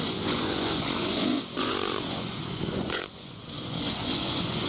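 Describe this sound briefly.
Onboard sound of a supermoto racing motorcycle's engine under hard use, the revs rising and falling as the rider accelerates and backs off, with wind on the microphone.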